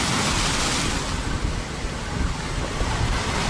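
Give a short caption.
Wind buffeting an outdoor webcam microphone.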